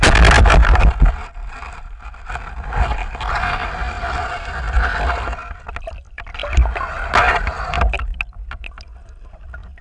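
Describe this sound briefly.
Underwater water noise from the camera's view.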